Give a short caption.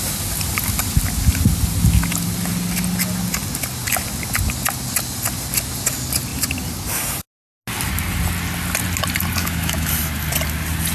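A pig chewing and crunching hand-fed food, including a carrot.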